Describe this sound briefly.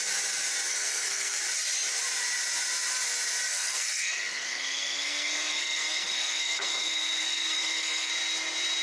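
Small table saw running and ripping a long wooden plank.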